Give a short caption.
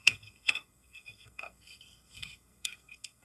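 Small plastic model-kit parts and metal tweezers clicking and scratching as a plastic roll cage is handled and pressed into place in a car model's interior tub. The clicks come in an irregular flurry.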